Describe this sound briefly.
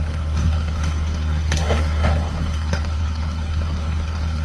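CAT 303C CR mini excavator's diesel engine running steadily.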